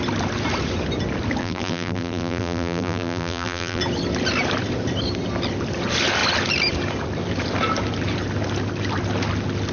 Unnamed Road, Larmor-Baden, France - amb calme avec mats de bateau et vaguelettes
ambiance calme prise depuis les rochers de l'île berder - quelques mouettes, un bateau à moteur au loin et des claquements métalliques de mats de bateaux qui se mêlent aux vaguelettes.